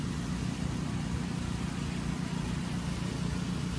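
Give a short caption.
Concrete pump's diesel engine running steadily as concrete is pumped through the hose into a foundation, with construction-site noise.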